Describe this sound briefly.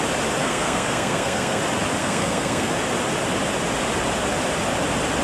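Fast-flowing river water rushing over rocks, a steady even roar.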